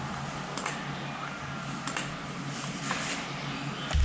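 A few scattered clicks from a computer mouse and laptop keys over a faint room hum, followed near the end by a quick cluster of louder low thumps, like a hand knocking against the desk.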